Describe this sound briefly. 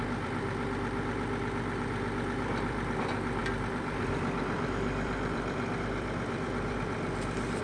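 Excavator's diesel engine running steadily as the machine works its arm.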